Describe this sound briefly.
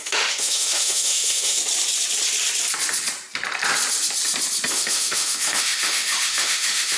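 Plastic housing pieces of a National EZ7410 cordless screwdriver set down into a stainless steel tray with a few sharp clacks.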